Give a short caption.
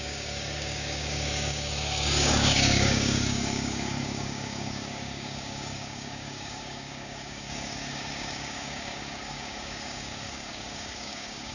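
A motor vehicle driving past.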